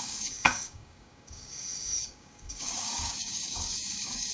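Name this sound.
servo motor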